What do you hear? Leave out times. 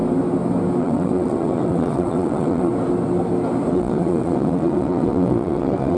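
Izukyu 2100 series electric train pulling out of the station.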